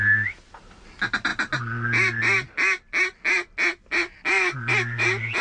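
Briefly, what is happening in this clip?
Duck calling.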